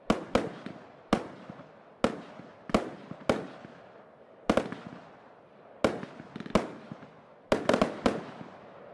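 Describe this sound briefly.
An Original Fireworks 'Festival' fireworks cake firing.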